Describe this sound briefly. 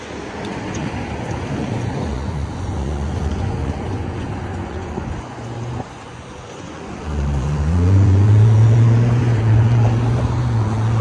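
Road traffic crossing the tracks: cars drive past one after another, with engine and tyre noise that swells and fades.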